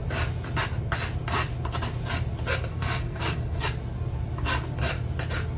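Rasp filing a chamfer into hardwood, with rhythmic back-and-forth strokes about two to three a second and brief pauses between runs.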